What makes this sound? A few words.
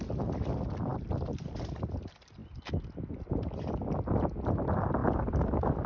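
wind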